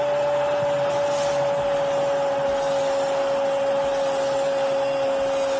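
A football commentator's long drawn-out "gooool" cry, held on one steady pitch that sags slightly, celebrating a goal, over stadium crowd noise.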